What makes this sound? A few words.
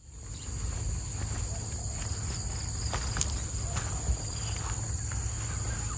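insect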